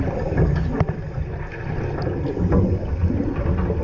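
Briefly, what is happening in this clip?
Underwater water noise: a steady low rumbling, gurgling wash.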